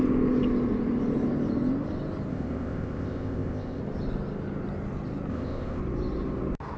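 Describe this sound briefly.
An engine running.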